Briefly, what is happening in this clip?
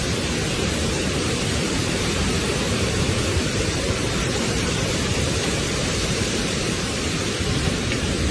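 Heavy rain and strong wind of a severe storm, heard as a steady, even rush of noise without breaks.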